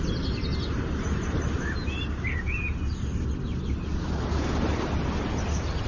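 Steady outdoor background noise with a few short bird chirps about one and a half to three seconds in.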